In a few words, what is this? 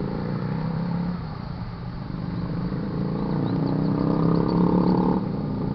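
train horn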